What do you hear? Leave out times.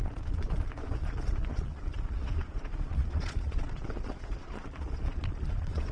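Mountain bike rolling over a gravel dirt track, with tyres crunching on loose stones and scattered knocks and rattles from the bike. Wind rumbles heavily on the action camera's microphone throughout.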